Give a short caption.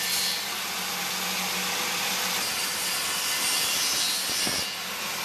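A few light ticks and a knock as the table-saw fence and setting block are handled.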